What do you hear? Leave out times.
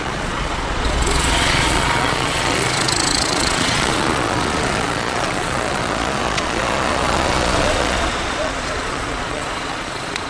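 Street noise with people talking and a vehicle engine running.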